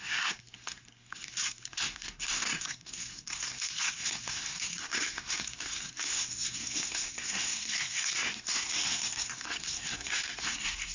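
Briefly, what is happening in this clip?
Cardboard packaging being slit with a pocket knife and torn open by hand: irregular crinkling, tearing and scraping, with a couple of short pauses.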